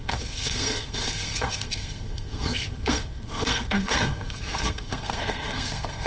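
Stiff cardstock being handled and folded on a tabletop: soft rustling and scraping of paper, with two sharp clicks close together about four seconds in.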